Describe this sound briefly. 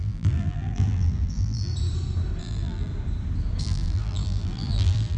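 Basketball game in a large sports hall: the ball bouncing on the court in a string of sharp thuds, short high squeaks of sneakers on the floor, and scattered players' voices, over a steady low hum of the hall.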